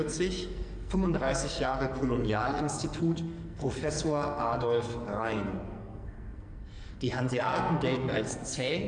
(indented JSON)
{
  "title": "Echos unter der Weltkuppel 05 Vestibül Südfront",
  "date": "2009-11-01 14:16:00",
  "latitude": "53.56",
  "longitude": "9.99",
  "altitude": "15",
  "timezone": "Europe/Berlin"
}